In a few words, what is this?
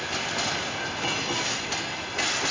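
diesel train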